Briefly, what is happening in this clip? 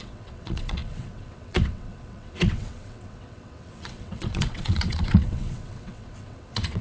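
Typing on a computer keyboard: runs of keystroke clicks in short bursts, with brief pauses between them.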